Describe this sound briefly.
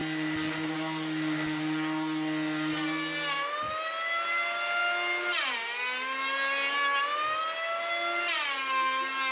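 An electric hand planer running over laminated plywood, its motor whine dipping and recovering in pitch several times as it cuts.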